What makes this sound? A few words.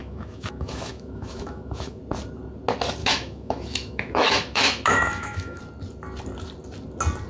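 knife chopping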